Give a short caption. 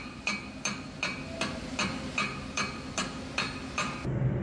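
Flux-cored arc welding.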